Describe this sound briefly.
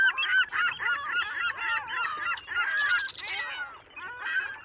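A flock of geese honking, many calls overlapping continuously.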